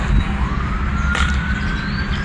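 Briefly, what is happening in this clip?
A siren wailing, its pitch sliding slowly down and back up in long sweeps, over a steady low rumble with a few sharp clicks and knocks.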